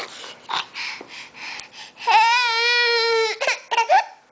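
Crawling baby crying: short sobbing cries, then one long held cry a little over a second long starting about two seconds in, then short sobs again.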